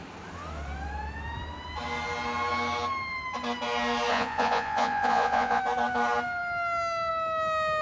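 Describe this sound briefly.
Fire apparatus responding code 3.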